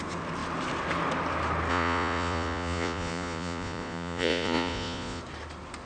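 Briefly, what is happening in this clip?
Sharp clicks and knocks from hand work on a car's rubber air intake hose, its clamps, pliers and plastic parts.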